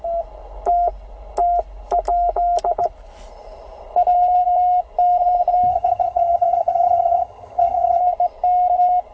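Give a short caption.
Morse code (CW) from a Penntek TR45L HF transceiver: a single tone of about 700 Hz keyed on and off in dots and dashes.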